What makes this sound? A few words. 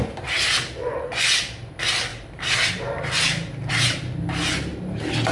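whisk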